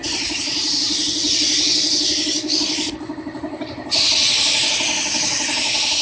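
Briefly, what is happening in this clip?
Gravity-feed air spray gun hissing as it sprays epoxy primer, the hiss stopping briefly a few times as the trigger is let go, with a steady hum underneath. The gun is putting out paint weakly and slowly, which the painter puts down to it needing cleaning.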